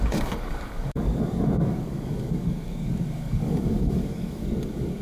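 Low rolling thunder from a nearby thunderstorm, rumbling unevenly, swelling and fading, with a short break about a second in.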